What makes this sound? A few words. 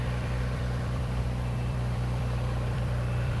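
light aircraft engine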